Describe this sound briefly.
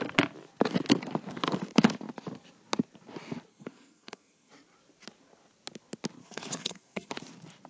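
Handling noise from a recording device held and moved right at its microphone.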